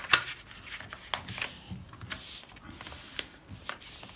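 Sheets of paper rustling and crinkling as hands slide them into place and smooth them flat, with several sharp crackles.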